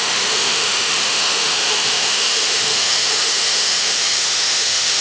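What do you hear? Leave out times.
Bulleid West Country class steam locomotives hissing steam, a loud continuous hiss from steam venting around the cylinders.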